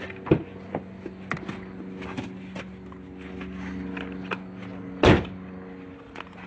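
Car door handle pulled and the latch clicking open, then small handling clicks, and the door shut with a loud thump about five seconds in, over a steady low hum.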